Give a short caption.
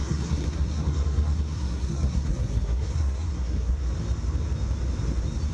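Sportfishing boat's engine running steadily under way, a loud, even low drone, with water churning at the stern.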